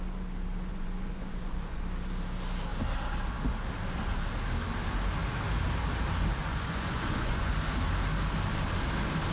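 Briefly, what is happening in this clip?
Car driving on a rain-soaked road in heavy rain.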